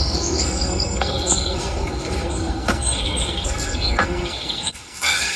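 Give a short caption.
Birds singing in short, repeated trilled phrases, with a few sharp knocks.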